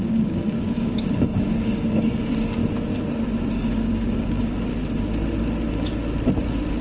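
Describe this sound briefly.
Car driving along a wet road, heard from inside the cabin: steady engine and tyre noise, with scattered light clicks and rattles.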